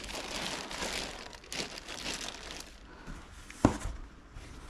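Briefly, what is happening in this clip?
Plastic packing wrap crinkling and rustling as it is wrapped and tucked around a model airplane, with a few sharper knocks along the way.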